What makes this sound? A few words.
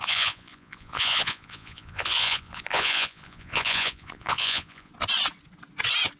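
cordless driver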